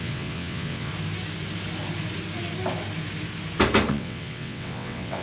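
Mixed foraged greens and tomato paste sizzling as they cook in a pot, over a steady low hum. Two sharp knocks come a little after three and a half seconds in.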